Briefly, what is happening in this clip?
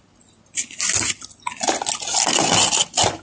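Close-up chewing of crunchy ghost chili pepper potato crisps.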